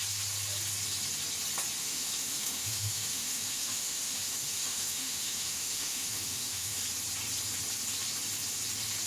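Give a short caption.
Burger patties sizzling steadily as they fry in a frying pan, with a few light clicks of a kitchen knife against the pan as they are turned.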